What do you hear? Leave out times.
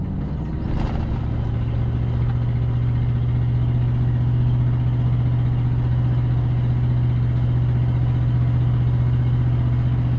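Car engine and road noise heard from inside the cabin. The engine pitch rises and falls several times as the car speeds up and eases off.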